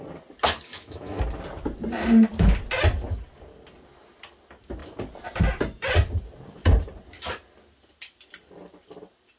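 A single-stage reloading press worked by hand to size a brass 6.5 Creedmoor rifle case. The case clicks into the shell holder, and the press gives metallic clunks as the handle and ram run through the stroke. The heaviest thumps come about 2.5 s and 7 s in, and a few faint handling clicks follow near the end.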